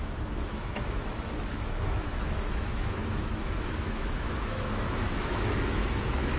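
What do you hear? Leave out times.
Road traffic noise of passing cars, under a steady low rumble of wind on a bicycle-mounted microphone while riding.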